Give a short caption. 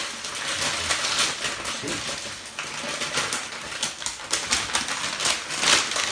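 White gift wrapping paper rustling, crinkling and tearing as a present is unwrapped by hand.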